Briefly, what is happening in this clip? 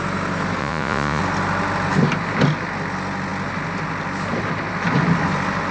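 JCB backhoe loader's diesel engine running steadily under load while its bucket digs a trench in soil, with irregular knocks from the digging scattered through it.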